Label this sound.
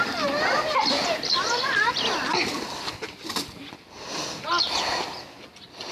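child voice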